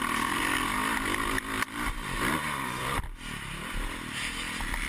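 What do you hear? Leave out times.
Dirt bike engine heard close up from the bike itself, revving up and down over and over as it is ridden hard through a motocross track, with rushing wind noise and scattered knocks from the bike landing on bumps and ruts.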